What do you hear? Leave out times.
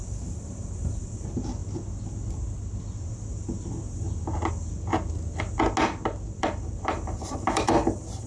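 A Phillips screwdriver working a screw out of a subwoofer cabinet: scattered small clicks, scrapes and knocks of the tool on the screw and panel.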